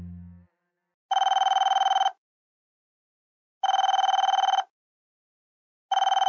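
Telephone ringing with a trilling ring, three rings about two and a half seconds apart: an incoming call.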